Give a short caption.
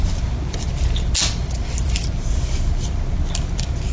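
Small handling sounds of a straw and plastic spoon being worked at a plastic meal tray with cup and bowl: light scattered clicks and rustles.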